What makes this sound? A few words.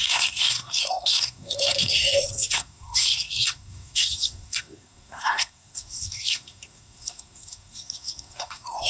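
plastic wrapper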